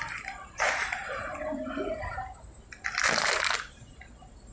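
Thin plastic packet of meat curry gravy being opened and poured by hand: plastic rustling and gravy sloshing in two bursts, the second, about three seconds in, the louder.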